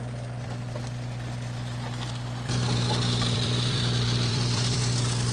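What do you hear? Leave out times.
A heavy machine's engine running steadily at constant speed.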